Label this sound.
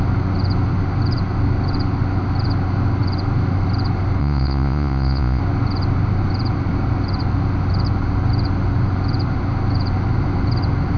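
cricket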